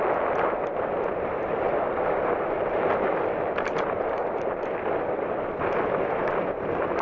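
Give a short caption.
A 2011 Cannondale Jekyll mountain bike ridden fast down rough rocky singletrack: a steady rush of wind and tyre noise, with frequent small clicks and rattles as the bike hits rocks.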